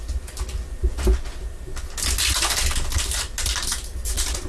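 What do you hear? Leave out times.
Foil trading-card pack wrapper being torn open and crinkled in gloved hands.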